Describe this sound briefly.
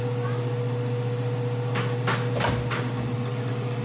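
A steady appliance hum with a held tone runs under sharp clinks and knocks of kitchenware being handled off camera.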